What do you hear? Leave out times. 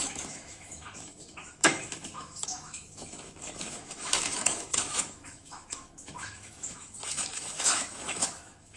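Fried gulgule being set down one at a time on a plastic plate by hand.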